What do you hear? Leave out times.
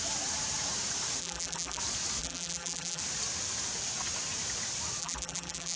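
Steady outdoor hiss with a few faint, light clicks scattered through it.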